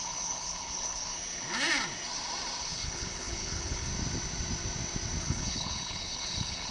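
Stepper motors of a mini CNC laser engraver whining as they move the laser head. About two seconds in the pitch sweeps up and back down, and from about three to six seconds in a steady lower tone holds.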